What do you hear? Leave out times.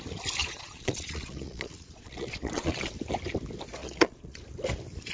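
Water splashing and sloshing around a small boat, with scattered knocks and a low wind rumble on the microphone, as a fishing net is hauled in by hand.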